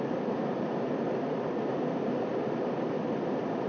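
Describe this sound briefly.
Cabin noise inside an Airbus A320 climbing out after takeoff: a steady, unchanging rush from its IAE V2500 turbofan engines at high thrust and the air streaming past the fuselage.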